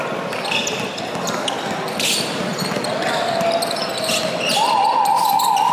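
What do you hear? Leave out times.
Basketball bouncing on a hardwood court with short sneaker squeaks, over a steady murmur of players' and spectators' voices, echoing in a large sports hall.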